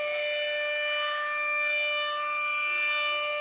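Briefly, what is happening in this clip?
Wood CNC router spindle cutting curved plywood chair parts: a loud, steady, high-pitched whine with the rasp of the cut.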